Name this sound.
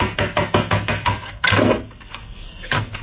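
hammer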